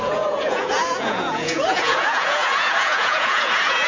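Sitcom studio audience laughing, many voices overlapping in a sustained, even laugh.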